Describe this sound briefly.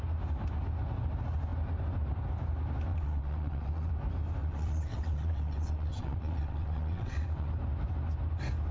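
Steady low rumble of road and engine noise inside a moving car's cabin, with a woman's voice quietly speaking over it as she rehearses lines.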